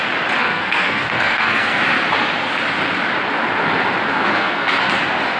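Ice hockey play heard from rinkside: a steady hiss of skates on ice and arena noise, broken by a few sharp stick-and-puck clacks, a close pair of them near the end.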